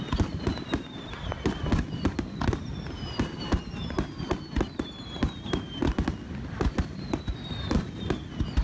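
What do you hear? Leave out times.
Aerial firework shells bursting in a rapid barrage.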